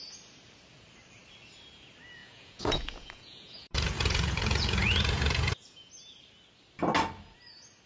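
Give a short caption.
Small knocks, clicks and clinks of toy plastic pieces being handled and set down: model blocks and a plastic railway track. The sounds come one at a time at irregular gaps.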